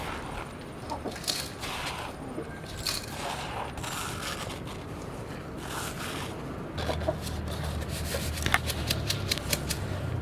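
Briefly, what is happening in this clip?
Hands scooping and rubbing roasted red rice powder out of a stone mortar and in a steel bowl, with scattered scraping and rustling.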